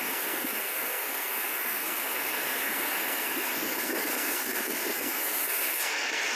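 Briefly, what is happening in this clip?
Thunderstorm rain and wind: a steady rushing hiss.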